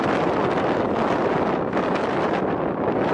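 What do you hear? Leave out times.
Strong mountain wind blowing across the camera microphone: a loud, steady rushing noise that flutters slightly with the gusts.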